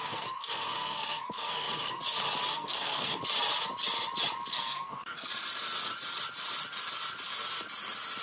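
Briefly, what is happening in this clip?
Wood lathe running with a steady, slightly wavering motor whine, and a hiss of a turning tool cutting the spinning wood, broken by many brief dropouts.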